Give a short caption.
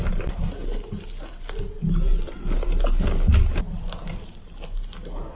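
Close-miked chewing and biting of a strawberry cream puff made of flaky puff pastry and cream.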